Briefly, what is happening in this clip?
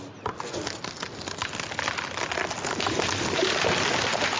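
A tree falling.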